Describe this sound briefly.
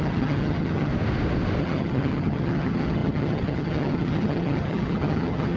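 Steady wind noise buffeting the microphone on a moving BMW R1200GS Adventure motorcycle, with the bike's running noise underneath.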